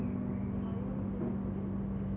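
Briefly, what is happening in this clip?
A steady low hum holds one pitch over a background of noise.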